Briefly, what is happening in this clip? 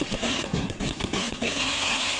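Aerial fireworks bursting in rapid succession with dense crackling.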